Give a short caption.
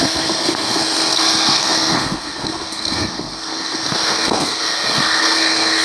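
Shop vacuum running steadily with a held hum, sucking wood chips and debris off a boat's plywood floor through its hose, with scattered clicks and knocks.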